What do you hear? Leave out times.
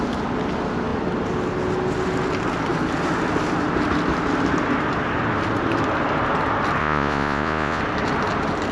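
Steady distant engine rumble with faint droning tones that drift slightly in pitch.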